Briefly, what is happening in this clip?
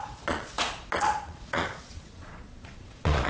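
Table tennis ball clicking off bats and bouncing on the table in three short rallies.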